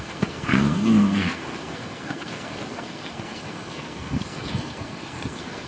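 Tennessee Walking Horse mare gives one low groan about a second in, lasting under a second, a sound she makes all the time. Her hooves beat softly in the sand under a rider.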